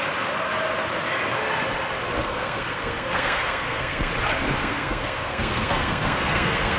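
Ice hockey rink game sound: a steady rumbling noise of skating with a few sharp clicks, growing heavier from about four seconds in as players come in toward the net.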